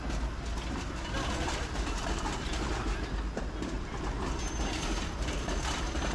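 Streetcar running along its rails, a steady heavy rumble with wheel clicks over the track. A thin high whine from the wheels joins about four and a half seconds in.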